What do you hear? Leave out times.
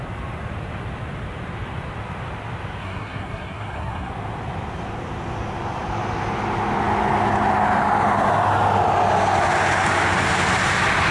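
Airbus A320 airliner's IAE V2500 turbofan engines running as the jet rolls out along the runway after landing.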